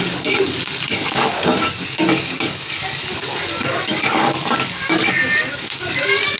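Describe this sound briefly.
Chopped onions sizzling in hot oil in a wok while a spatula stirs them.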